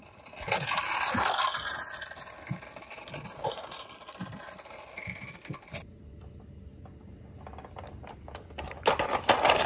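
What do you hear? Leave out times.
Scraping and rustling noise.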